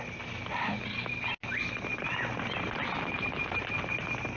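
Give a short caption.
Outdoor field sound: a steady high-pitched insect drone, with scattered clicks, rustles and short chirps.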